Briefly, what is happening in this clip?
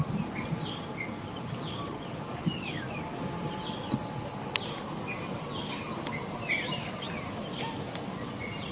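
Insects chirping outdoors in a regular run of short, high pulses over a constant high-pitched hum, pausing briefly now and then, with scattered short chirping calls.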